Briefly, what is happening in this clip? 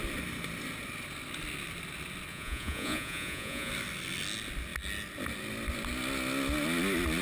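Motocross bike engine revving hard and falling back over and over as it is ridden at race pace through the gears and corners, heard from a camera on the rider's helmet. Wind buffets the microphone, and there are occasional knocks from the bumps.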